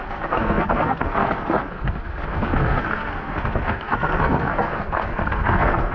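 Mountain bike descending a dirt singletrack: a continuous low rumble of the tyres rolling over the ground, with many quick rattles and knocks from the bike over the bumps.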